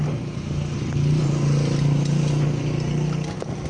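A motor vehicle's engine running close by with a steady hum that grows louder about a second in and eases off toward the end, against street noise.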